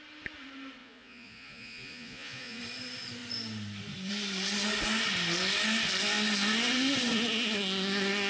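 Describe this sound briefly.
Rally cars at full throttle on a tarmac stage: the engine note rises and falls sharply with each gear change and lift over a loud exhaust rasp.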